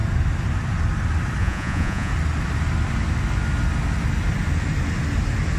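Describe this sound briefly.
A line of large diesel farm tractors driving slowly past, their engines making a steady, loud low rumble.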